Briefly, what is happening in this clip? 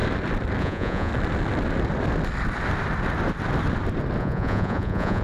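Strong wind blowing across the microphone: a loud, steady, deep rushing noise with no tones in it.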